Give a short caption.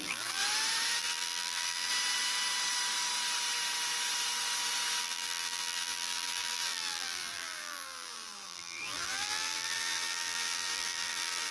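A power drill spins the oil-pump drive shaft of a small-block Mopar 318 while oiled fine sandpaper is held against it to polish out scoring.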